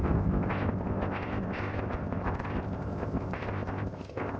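Wind buffeting the microphone of a mountain bike's action camera at speed, a steady loud rush, with frequent short knocks and rattles from the bike riding over rough trail.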